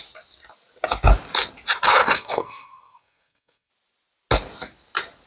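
Tarot cards being handled: a few light taps and short brushing scrapes of card stock, with a quiet gap in the middle.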